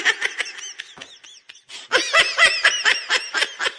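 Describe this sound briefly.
Laughter.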